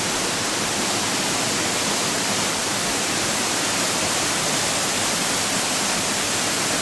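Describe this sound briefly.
Tall waterfall crashing down a rock cliff and over boulders, heard close to its foot as a steady, even rush of falling water and spray.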